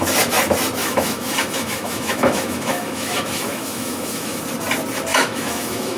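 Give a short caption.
Things being handled and arranged inside a wooden kitchen drawer.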